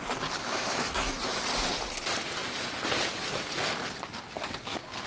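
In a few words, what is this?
rain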